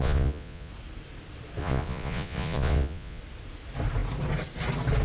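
Kinetic K2M dynamic-soaring glider circling in the lee at high speed, its airframe whooshing past in rising and falling surges about every second or two, over wind rumble on the microphone.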